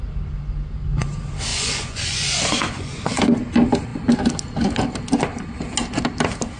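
Hand handling noise at an EcoFlow River 2 power station: rubbing and rustling, with a quick run of clicks and knocks about two and a half to four and a half seconds in, the loudest about three and a half seconds in, as the mains cable is worked back into its socket.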